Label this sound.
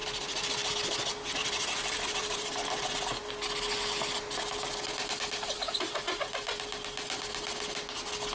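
hand sanding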